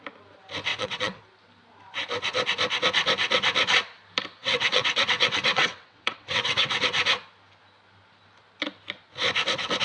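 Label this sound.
file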